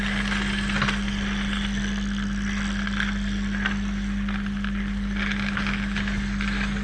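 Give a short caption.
A 16mm scale narrow-gauge model train running on its track.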